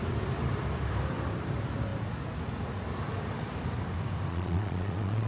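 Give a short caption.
Steady city road traffic heard from the pavement: a continuous low rumble of passing cars and engines.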